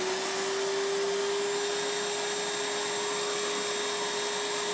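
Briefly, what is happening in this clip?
Milwaukee M12 Fuel 0960-20 cordless compact vacuum running steadily at maximum power, just reaching full speed as the sound begins: a steady motor whine over a rush of air, moving close to 60 cubic feet per minute on a new filter.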